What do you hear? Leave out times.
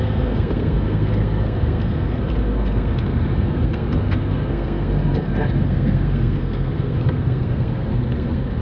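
Car driving on a smooth asphalt road, heard from inside the cabin: a steady low rumble of engine and tyres.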